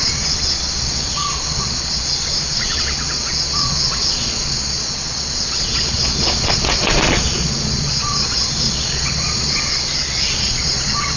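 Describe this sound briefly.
Steady high-pitched chorus of insects.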